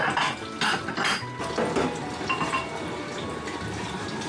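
Kitchen knife and ceramic plate clattering: a run of sharp clinks and knocks over about the first three seconds.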